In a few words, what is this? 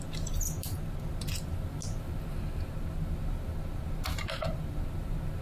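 foil wrapper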